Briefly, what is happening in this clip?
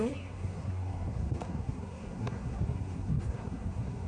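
Swarm of honey bees buzzing steadily as they cluster and fly around a Langstroth hive while being hived.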